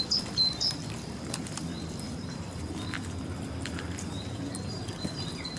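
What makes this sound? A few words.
songbird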